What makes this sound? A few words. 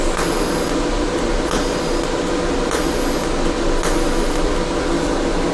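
TIG welding arc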